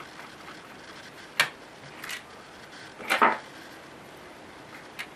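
Scattered small clicks and taps from a tool and screws worked against the plastic and metal of an opened Asus K75VJ laptop, about five in all, the loudest a little past halfway.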